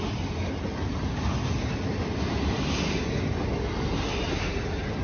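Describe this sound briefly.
Freight train cars rolling past at close range: a steady rumble with repeated clicking of wheels over rail joints.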